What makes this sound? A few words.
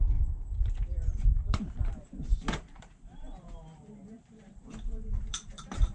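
shotgun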